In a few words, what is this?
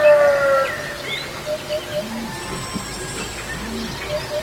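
rooster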